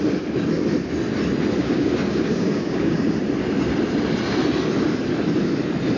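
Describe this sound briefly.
Freight cars rolling past: a loud, steady rumble of steel wheels on rail with a clickety-clack of wheels over rail joints. The train is made up of refrigerated boxcars and lumber-loaded flatcars.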